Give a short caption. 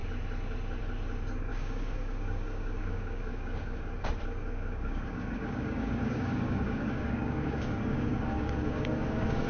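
Mercedes-Benz Citaro city bus diesel engine idling steadily.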